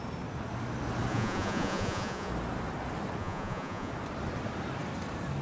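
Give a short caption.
City street traffic noise, steady throughout.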